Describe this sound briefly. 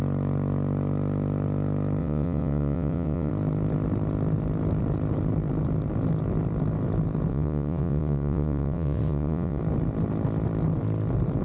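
Motor scooter's engine heard close up through its aftermarket exhaust. It drones steadily at cruising speed.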